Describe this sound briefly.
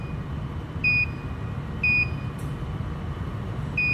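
Key-press beeps from a handheld addressable fire-alarm programmer: seven short, high single-pitch beeps at uneven intervals as its keypad is pressed to set and write a device address, over a steady low rumble.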